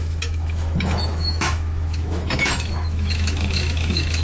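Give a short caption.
Thin stainless-steel sheet-metal cylinders and rings clinking and knocking against each other and the floor as they are handled.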